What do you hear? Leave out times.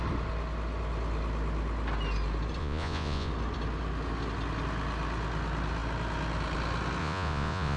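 New Holland tractor's diesel engine running steadily as the tractor pulls away with a mounted cultivator.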